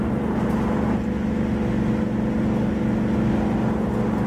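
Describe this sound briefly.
Car engine running at a steady cruise with tyre and road noise, heard from inside the cabin; the pitch holds level throughout.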